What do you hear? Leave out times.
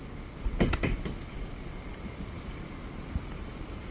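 Light knocks and water slaps on a plastic sit-on-top kayak drifting on choppy sea, over a low steady rumble.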